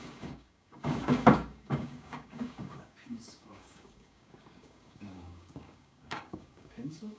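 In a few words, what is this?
handling noise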